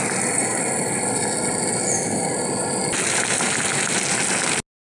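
Sugar syrup with pieces of watermelon rind bubbling and sizzling in a kadhai, with small pops, as the petha finishes cooking. The sound cuts off abruptly near the end.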